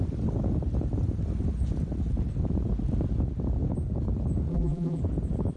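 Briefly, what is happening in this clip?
Wind buffeting the microphone.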